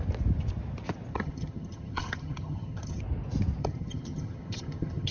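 Plastic pickleball struck by paddles in a rally, a string of sharp hollow pops at irregular spacing, the loudest about two seconds in.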